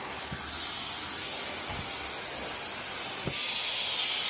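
Cordless stick vacuum running as it sucks up clumps of hair from carpet: a steady rush of air with a faint high whine. About three and a half seconds in there is a knock and the sound turns a little louder and brighter as the hair clogs it.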